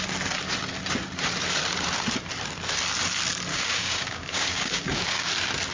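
Clear plastic protective film on a cloth diamond painting canvas crinkling as hands press and smooth the canvas flat. The rustling comes in several louder swells.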